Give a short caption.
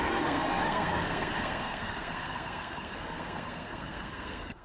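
Freight train of covered sliding-wall wagons rolling past, a steady rumble and clatter of wheels on rail.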